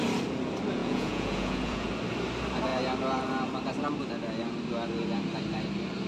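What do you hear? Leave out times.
Street traffic.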